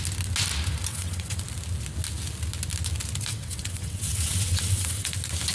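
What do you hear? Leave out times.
Coiled sausage sizzling on a grill grate over hot charcoal, a steady hiss broken by frequent sharp pops and crackles, with a low hum underneath.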